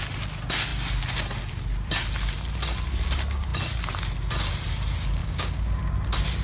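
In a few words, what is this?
dry leaves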